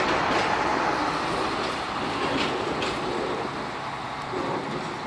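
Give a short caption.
Ex-South Australian Railways 400 class 'Red Hen' diesel railcar No. 428 passing close by, its engine running and its wheels clicking over the rail joints.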